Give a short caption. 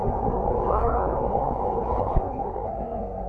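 A motor vehicle running with a steady droning hum that drifts slowly in pitch, with a few light clicks.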